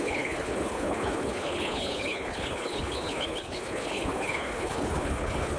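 Steady rushing outdoor ambience with short, high bird chirps scattered through it, thickest from about two to four seconds in.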